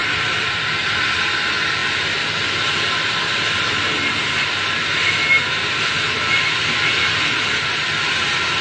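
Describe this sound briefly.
A steady, even hiss that holds unchanged throughout.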